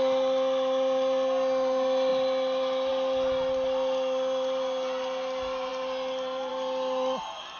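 A sports commentator's long goal cry, one unbroken note held at a steady pitch and slowly fading before it breaks off near the end, over faint crowd cheering.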